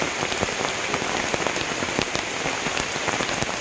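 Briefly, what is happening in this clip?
Steady rain falling on leaves and the ground.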